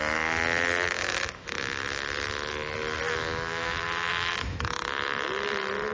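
Tuned motorcycle engine revving hard as the bike accelerates away, its note climbing, with two short breaks in the sound about one and a half and four and a half seconds in.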